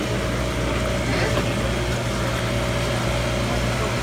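Steady low hum and hiss of running aquarium equipment in a fish store, with a faint steady tone over it.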